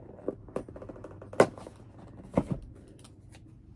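Scissors cutting into packaging: a few sharp clicks and knocks, the loudest about one and a half seconds in and another about a second later.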